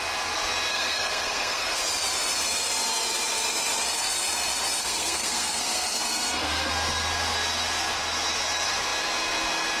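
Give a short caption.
Table saw running and making three rip cuts through sheet stock.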